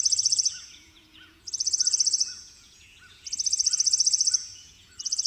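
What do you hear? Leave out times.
Chipping sparrow calling and singing: a few high single chip notes, spaced farther apart as they go.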